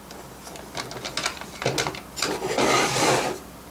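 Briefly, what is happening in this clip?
Hand-cranked plastic toy popcorn maker being turned: its plastic crank and gears click and rattle continuously while the popcorn tumbles in the drum.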